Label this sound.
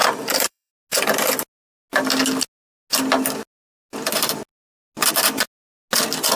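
press clamps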